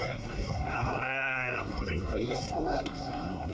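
A quavering animal call about a second in, lasting just under a second, over men talking nearby.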